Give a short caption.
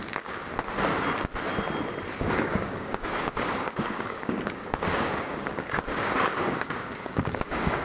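Many fireworks and firecrackers going off without a break.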